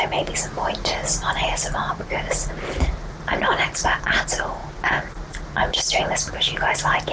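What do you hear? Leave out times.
A woman whispering close to the microphone, in short breathy phrases with crisp hissing s-sounds and small clicks.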